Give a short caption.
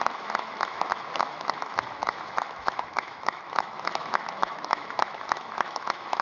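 Audience applause.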